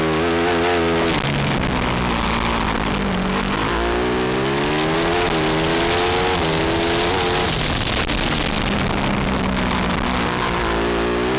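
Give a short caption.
250 cc four-stroke kart engine at full racing effort, loud and close: revs climb on each straight and fall back for each corner, over and over.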